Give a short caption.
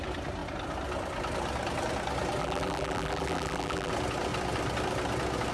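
Diesel engine of a 1989 Freightliner FLD120 dump truck idling steadily, with a knocking diesel clatter.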